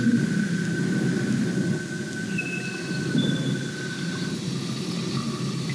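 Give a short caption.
A steady low rumbling drone.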